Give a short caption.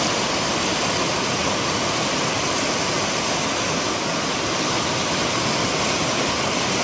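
River rapids: fast whitewater rushing over and around boulders in a steady, unbroken wash of water.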